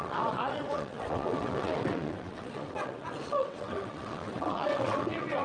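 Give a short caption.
Bowling alley din: balls rolling down the lanes and pins crashing with sharp clatters, under steady chatter of voices.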